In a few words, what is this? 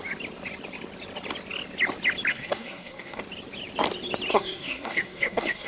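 birds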